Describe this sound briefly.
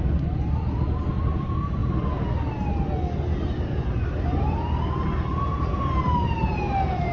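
A siren wailing.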